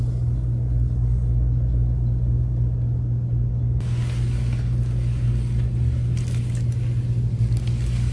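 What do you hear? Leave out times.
Shampoo lather being scrubbed through wet coily hair and scalp with gloved fingers and a scalp brush: short, scratchy, crackling scrubbing strokes over a steady low hum.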